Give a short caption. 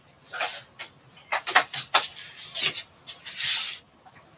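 Small objects being handled at a tabletop: a scatter of light clicks, taps and short scraping rustles.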